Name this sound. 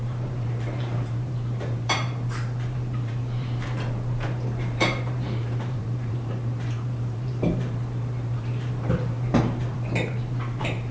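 cutlery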